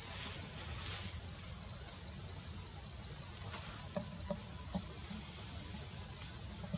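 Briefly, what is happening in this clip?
Insect chorus: a steady, unbroken high-pitched drone that runs on without a pause.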